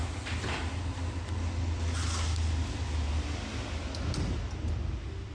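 Steady low hum from the powered bench equipment, with rustling and a few sharp clicks, two of them about four seconds in as buttons on a DC bench power supply are pressed.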